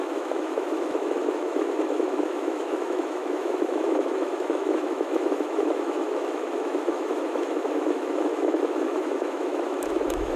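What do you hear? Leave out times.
Steady road and cabin noise inside a moving car.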